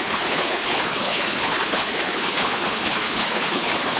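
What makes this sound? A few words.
stream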